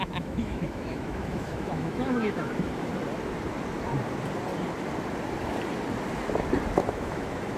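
Steady rush of shallow river water running over rocks, with a short laugh at the start and faint voices in the distance.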